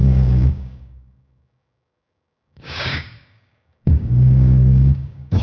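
Beatboxing into a microphone: a sharp hit followed by a low buzzing bass held for about a second, a short breathy exhale about two and a half seconds in, then a second hit and buzzing bass about three and a half seconds in.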